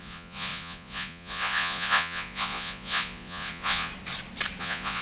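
A spoon stirring and scraping dry baking soda and detergent powder around a plastic tray: a quick, uneven run of short gritty scraping strokes, about three to four a second.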